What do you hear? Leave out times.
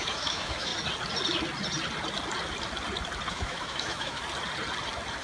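A river flowing steadily.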